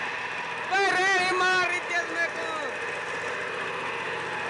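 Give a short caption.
Small walk-behind double-drum vibratory roller running steadily, its engine and drum vibration making a continuous mechanical racket.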